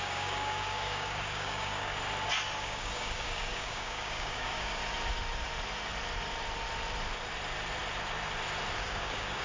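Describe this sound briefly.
Heavy diesel engines of a bulldozer and dump truck running steadily, with a high whine that wavers up and down in pitch.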